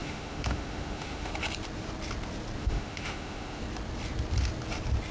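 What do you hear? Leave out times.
Scissors snipping pieces of a plastic ping pong ball: scattered sharp clicks and snips at irregular intervals, over a faint steady hum.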